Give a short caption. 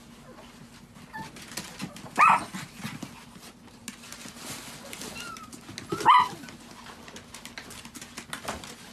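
Chihuahuas barking.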